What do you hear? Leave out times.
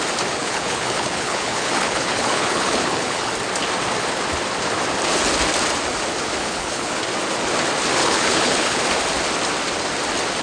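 Small hail and rain pelting down in a dense, steady hiss that swells now and then.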